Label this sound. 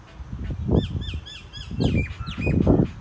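crow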